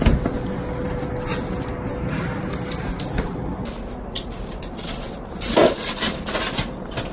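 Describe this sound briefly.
Stiff black board panels being handled and rubbed.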